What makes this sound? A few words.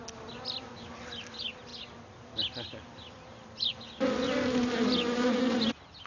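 bee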